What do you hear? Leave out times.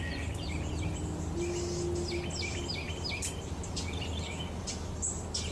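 Wild songbirds chirping: a busy run of short, quick downward-slurred chirps.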